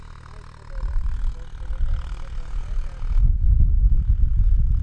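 Ford 3600 tractor working a field at a distance, pulling a cultivator, heard as a low hum under heavy wind rumble on the microphone. The rumble comes in about a second in and is loudest from about three and a half seconds.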